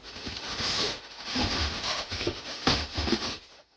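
Packaging rustling and crinkling as items are handled, in uneven bursts with a few soft knocks, stopping just before the end.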